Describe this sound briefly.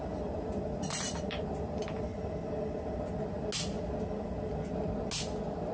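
Hammer striking a hand-forged slot punch held in tongs, driving it into a hot steel workpiece on a steel block.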